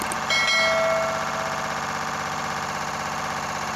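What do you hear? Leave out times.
Small brushed DC motor spinning a homemade truck chassis's drive shaft, plastic differential and wheels: two short runs that wind down.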